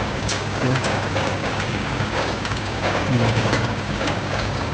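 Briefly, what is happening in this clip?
Rain falling steadily on a surface, an even hiss with many sharp scattered drop taps.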